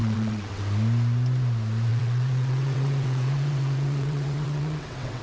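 A motor vehicle's engine running under way, its steady hum dropping briefly about half a second in, one and a half seconds in and near four and a half seconds in, each time coming back a little higher, over road or wind noise.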